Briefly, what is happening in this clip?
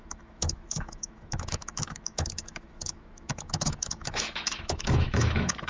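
Typing on a computer keyboard: rapid, irregular key clicks in bursts with short pauses between them.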